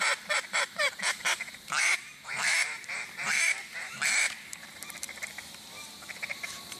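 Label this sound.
duck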